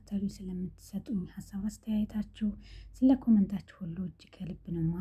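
Speech only: a voice talking steadily, with no other sound standing out.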